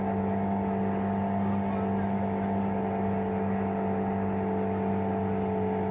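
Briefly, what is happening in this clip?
Vehicle engine running at a steady speed while driving, heard from inside or beside the vehicle. A vehicle horn sounds in bursts.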